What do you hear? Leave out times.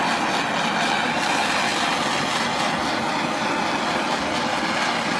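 Handheld Bernzomatic propane torch burning with a steady hiss as its flame scorches the carved wood.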